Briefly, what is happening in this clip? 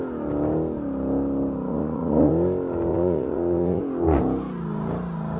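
Dodge Challenger SRT's V8 revving hard and repeatedly, its pitch rising and falling over and over as the rear tyres spin in a smoky burnout.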